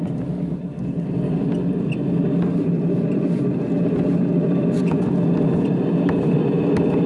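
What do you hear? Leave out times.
Manually operated Wengers potter's wheel spinning, its drive running with a steady whir.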